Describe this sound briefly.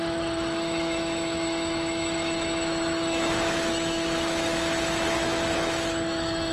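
Stock brushless motor and pusher propeller of a Bixler 2 RC plane, recorded onboard in flight: a steady electric whine over the rush of air.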